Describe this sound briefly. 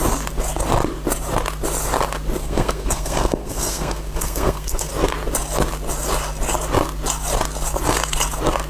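Close-up crunching of packed, snow-like ice being bitten and chewed, a continuous run of small irregular crackles. A steady low hum sits underneath.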